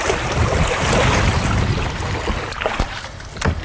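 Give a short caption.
Canoe paddles pulling through water, with water swishing and scattered sharp knocks as the boat works up a narrow, brushy channel.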